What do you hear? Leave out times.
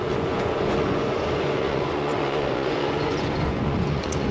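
Wind rushing over the microphone and skis sliding and scraping on packed snow as a skier descends a groomed slope, over a steady low hum.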